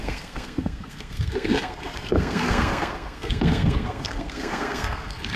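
Kayak paddle strokes in the water, with splashing and dripping, wind on the microphone, and two louder strokes about two and a half and three and a half seconds in.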